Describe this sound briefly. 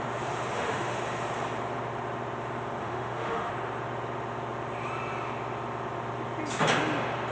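Industrial painting robot and part shuttle running in a spray booth.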